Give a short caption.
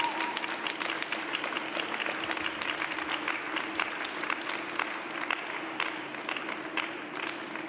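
Scattered applause from a small crowd, with individual claps heard distinctly throughout.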